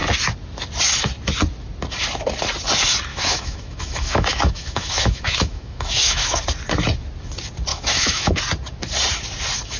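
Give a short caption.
Paper sticker sheets being leafed through and sorted by hand, sliding and rubbing against each other in irregular rustles.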